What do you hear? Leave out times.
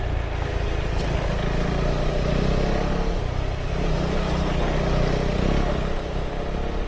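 KTM 390 Adventure's single-cylinder engine running at a steady, low road speed on a dirt track.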